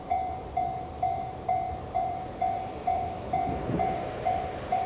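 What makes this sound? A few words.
level crossing bell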